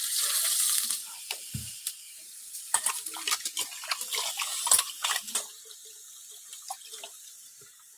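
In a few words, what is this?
frying food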